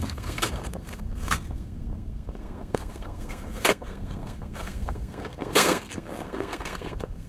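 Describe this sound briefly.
Snow shovel scooping and scraping through packed snow, with boots crunching, in irregular short crunches.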